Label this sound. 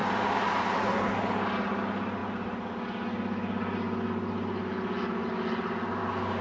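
road traffic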